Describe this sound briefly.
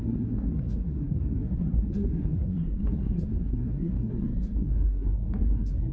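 Cabin noise of a Boeing 737 airliner rolling on the ground: a loud, steady low rumble from the jet engines and the undercarriage, with faint clicks at an even pace throughout.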